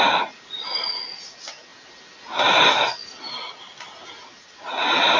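A person breathing close to a microphone, three faint breaths about two and a half seconds apart.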